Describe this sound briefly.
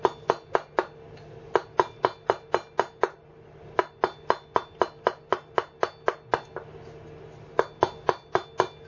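Wooden mallet tapping a cold steel chisel into stone, carving feather detail.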